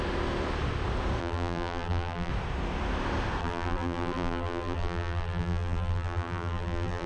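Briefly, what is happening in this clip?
Motorbike engine running under way, its note rising and falling in several stretches as the throttle changes, over a steady low rumble of wind buffeting the on-board camera's microphone.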